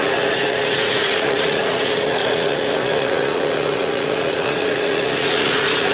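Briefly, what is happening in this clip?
Pressure washer running steadily, with high-pressure water spraying from a rotary surface cleaner being pushed over slate roof tiles: a constant machine hum over a steady hiss of spray.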